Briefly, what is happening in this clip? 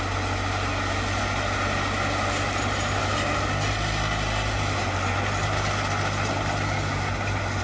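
A heavy diesel engine of earthmoving machinery running steadily, a deep drone with no break.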